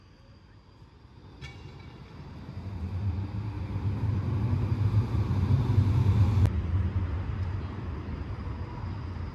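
A low-floor tram (STIB TNG, Bombardier Flexity Outlook) rolls past at close range, a low rumble of wheels on rails and running gear. It builds over about four seconds to its loudest, then cuts off suddenly about two-thirds of the way through, leaving a quieter steady rumble of street traffic and a distant approaching tram.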